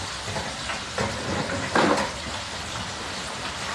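Hot oil bubbling and sizzling steadily in an electric deep fryer, with two short knocks about one and two seconds in.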